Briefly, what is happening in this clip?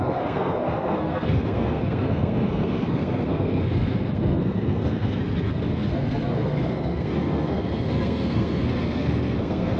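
Rushing wind buffeting the microphone of a phone held out on a selfie stick from a moving motor scooter, with the scooter's engine and road noise underneath. Steady and loud, swelling with a few stronger gusts.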